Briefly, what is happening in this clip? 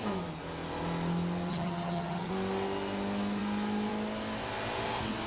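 BMW Compact race car's engine at racing revs, heard from inside the stripped cabin.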